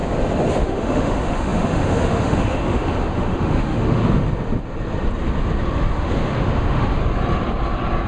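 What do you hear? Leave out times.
Iowa Interstate EMD GP38-2 diesel locomotive sounding its Leslie RS3L three-chime air horn in three blasts, the last the longest, as a grade-crossing warning.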